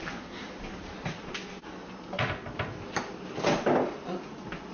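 Kitchen handling sounds: a refrigerator door and containers on the counter, giving several sharp separate knocks and clunks. The loudest come in a cluster about two-thirds of the way through.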